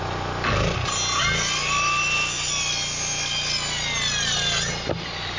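Black & Decker circular saw running and cutting through a wooden board, the cut starting about half a second in and finishing about four and a half seconds in.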